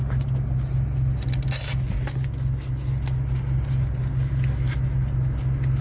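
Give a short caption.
Car engine idling with a steady low hum, heard from inside the cabin, with scattered clicks and a brief rustle from a handheld phone.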